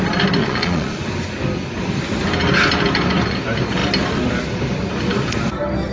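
Gym weight machine in use: the lever arm, cable and pulleys run with a steady low mechanical rumble as the padded roller is raised and lowered, with a sharp click near the end.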